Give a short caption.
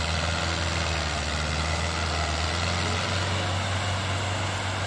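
Fiat 640 and Belarus MTZ-50 tractors' diesel engines running hard under load as they pull a heavily loaded sugarcane trolley, a steady low drone.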